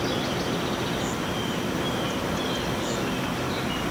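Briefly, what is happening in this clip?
Outdoor ambience: a steady low background rumble with faint, scattered high bird chirps.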